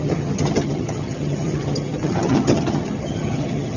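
Busy metro platform ambience: a crowd of passengers walking and talking over the steady hum of the station, with a louder stretch of voices about two and a half seconds in.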